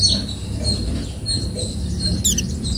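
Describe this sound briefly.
White-eyes at the nest chirping.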